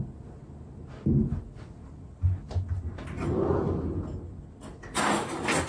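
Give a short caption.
Ceramic dinner plates set down on a table with two dull thuds.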